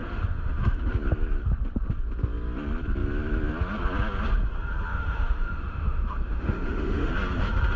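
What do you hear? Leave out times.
Yamaha two-stroke dirt bike engine under race riding, its revs rising and falling over and over as the throttle is worked, with a couple of brief drops in level where the throttle closes. A heavy low rumble runs underneath.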